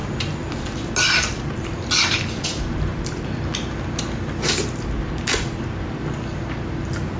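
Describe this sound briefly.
Metal chopsticks clicking and scraping against a ceramic bowl while noodles in black bean sauce are stirred and lifted, in irregular short clicks.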